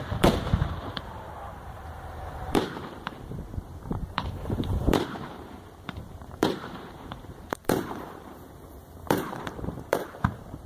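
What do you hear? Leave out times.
Aerial fireworks going off: a string of sharp bangs at irregular intervals, well over a dozen.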